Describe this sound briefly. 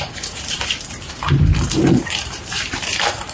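Hands squeezing, kneading and stretching a sticky glue-and-shaving-foam slime, making quiet, irregular wet crackles and small pops, with a few soft low squelches.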